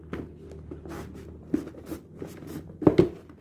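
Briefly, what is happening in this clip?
A cardboard drone box being handled and opened by hand.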